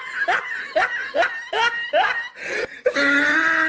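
A person laughing in quick repeated bursts, about three a second, breaking into a long held note near the end.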